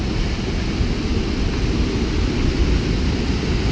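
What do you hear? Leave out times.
Steady roar of rushing water from a creek cascading through a narrow rock gorge, a low even rush with no breaks.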